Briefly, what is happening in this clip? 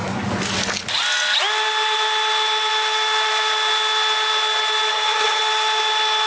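Cordless drill spinning a mixer paddle through potting soil and water, stirring it into mud.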